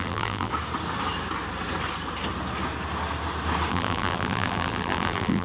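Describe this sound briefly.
Komatsu crawler bulldozer's diesel engine running under load as it climbs a steep slope of loose dirt, with the clatter of its steel tracks.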